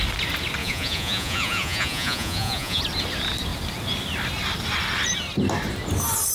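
Birds chirping over and over in short, quick calls. A single sharp knock about five and a half seconds in, and a high hiss swells near the end.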